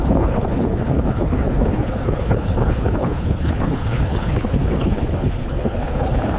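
Mountain bike riding down a trail, heard as steady wind buffeting the action camera's microphone over the rumble of the tyres, with scattered small clicks and rattles.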